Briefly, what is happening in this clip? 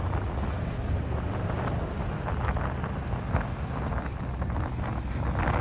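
Heavy trucks' diesel engines running as they drive off a car ferry's ramp onto the quay, a steady low rumble with occasional knocks, and wind buffeting the microphone.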